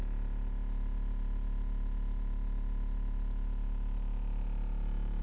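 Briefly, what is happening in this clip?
Two 15-inch Fi BTL car subwoofers playing a loud, steady deep bass note, heard from outside the car, with a buzzing hum riding on it.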